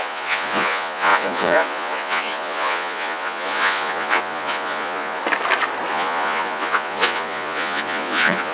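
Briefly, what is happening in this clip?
Light knocks, taps and scraping from a large melon and a plastic cutting board being handled on concrete, over steady outdoor background noise.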